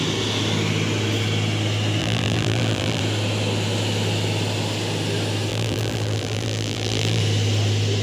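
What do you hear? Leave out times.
FRM-85F ballast cleaning machine running on its diesel engines as it moves along the track close by.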